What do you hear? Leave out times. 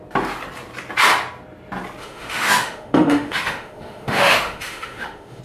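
Steel putty knife spreading and smoothing wall putty over patches of plaster.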